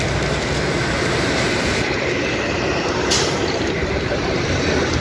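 Steady road traffic noise: the engines and tyres of passing vehicles, with a low rumble. A short click a little past three seconds in.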